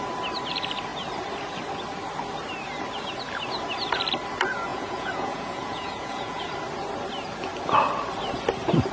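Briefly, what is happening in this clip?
Wild birds chirping and calling in short, scattered notes over a faint steady tone.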